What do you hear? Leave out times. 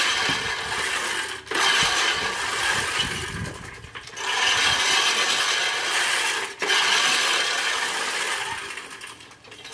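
Reel lawn mower's spinning blades whirring and clattering as they cut tall grass.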